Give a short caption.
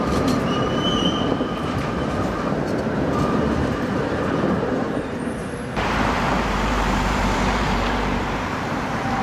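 Tatra T3-family trams running on street track: a steady rumble of steel wheels on rails.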